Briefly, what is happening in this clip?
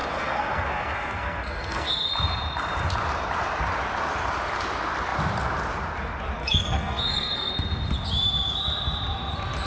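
Indoor volleyball play in a gym: the ball being hit and bouncing, sneakers squeaking briefly on the court floor about a dozen times, and players calling out, all echoing in the hall.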